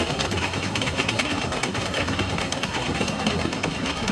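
1950 Farmall Cub tractor's four-cylinder engine running steadily, driving a Meadows grist mill that is grinding corn into meal. The two together make a loud, even noise with a fast pulse.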